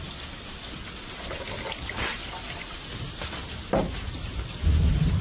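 A drink being poured into a glass, with one sharp clink about three and a half seconds in. A low rumble starts near the end.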